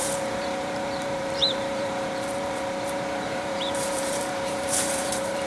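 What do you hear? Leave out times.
Hens scratching and pecking through dry leaf litter and straw.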